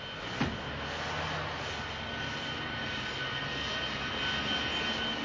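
Aircraft engines running steadily, a continuous drone with a thin high whine, with a short knock about half a second in.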